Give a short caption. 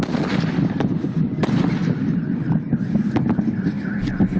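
Irregular series of sharp bangs over steady low noise from the Chelyabinsk meteor's airburst shockwave.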